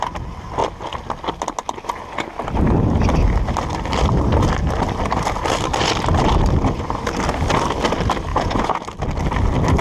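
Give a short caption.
Trek Slash 8 full-suspension mountain bike ridden over rocky singletrack: tyres rolling over rock and loose stones, with constant clicks and rattles from the bike over the bumps.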